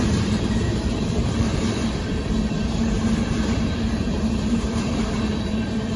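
Covered hopper cars of a Union Pacific grain train rolling past at close range: a steady loud rumble of steel wheels on the rails, with a steady low hum running under it.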